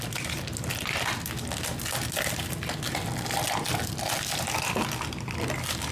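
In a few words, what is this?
plastic wrapper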